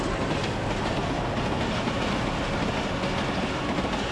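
Passenger train coaches rolling past on the rails with a steady rumble and repeated wheel clicks.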